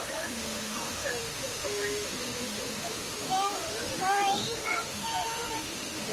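Hickory Nut Falls, a tall waterfall cascading down a steep granite face: a steady rush of falling water. People's voices talk over it around the middle and near the end.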